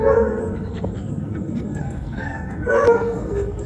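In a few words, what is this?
dog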